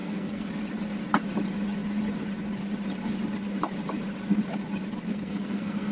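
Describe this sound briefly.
A metal spoon stirring runny batter in a stainless-steel bowl, knocking against the bowl in a few sharp clinks.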